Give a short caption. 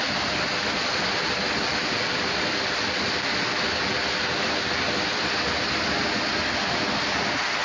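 Flooded creek, swollen by several days of heavy rain, rushing over rocks in a steady, even rush of water.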